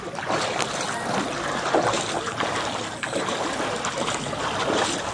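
Feet wading through shallow floodwater, sloshing and splashing at a walking pace of about one step every second or less.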